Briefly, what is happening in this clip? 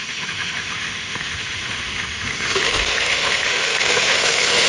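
Pork sizzling in a hot black earthenware pot.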